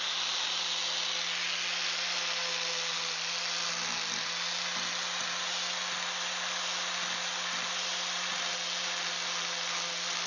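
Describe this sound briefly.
Angle grinder with a sanding disc grinding down a cured fibreglass repair, the motor running at a steady high speed with a high whine over the grinding noise.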